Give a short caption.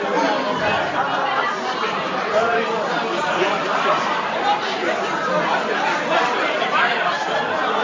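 Comedy club audience chattering, many voices talking over one another at once, picked up by a phone at the back of the room.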